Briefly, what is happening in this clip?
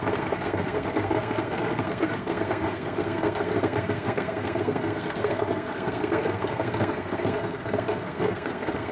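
Heavy rain hitting a window: a dense, steady rush of countless small drop impacts that never lets up.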